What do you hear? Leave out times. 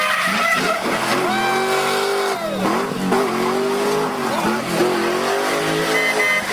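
A rally car's engine revving hard, its note rising and falling over and over as the car slides sideways through a loose-surfaced corner, with its tyres skidding on gravel.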